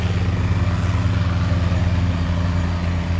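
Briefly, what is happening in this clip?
Aérospatiale SA341B Gazelle's single turbine engine running on the ground with the rotor turning slowly: a steady low hum.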